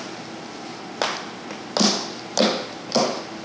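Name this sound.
slime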